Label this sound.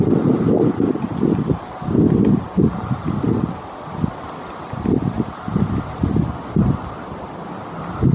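wind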